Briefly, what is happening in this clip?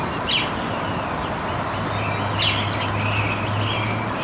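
Small birds chirping: about eight short, sharp chips at irregular intervals over steady outdoor background noise.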